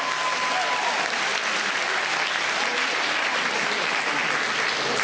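Audience applauding. A last held sung note fades out about half a second in.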